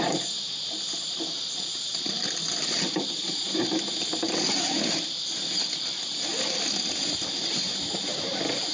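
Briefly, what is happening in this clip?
Radio-controlled rock crawler with a 55-turn brushed motor creeping over boulders: its motor whirs quietly and unevenly as its tyres scrape and knock on the stone.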